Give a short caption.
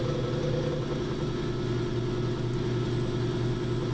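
Steady low hum of an electric motor running.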